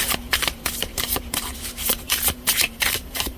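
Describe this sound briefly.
A deck of tarot cards being shuffled by hand.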